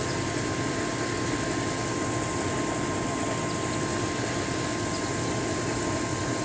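Steady, even background noise like a hum or hiss, with a thin steady whine in it and no separate events.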